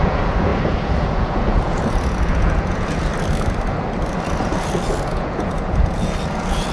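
Wind buffeting the microphone in a steady low rumble, with water lapping and splashing against the kayak hull as irregular crackles.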